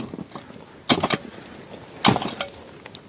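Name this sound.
impacts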